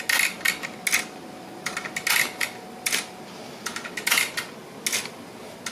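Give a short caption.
Wooden-gear pendulum clock ticking.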